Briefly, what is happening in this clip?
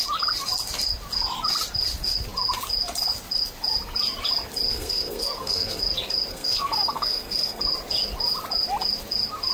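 Domestic turkeys calling in short scattered notes.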